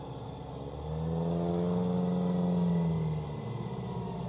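Off-road 4x4's engine revving hard under load for about two seconds, its pitch rising and then easing back, before dropping to a lower, steadier running sound.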